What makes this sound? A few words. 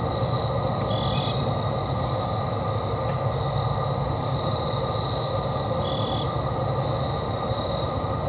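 insects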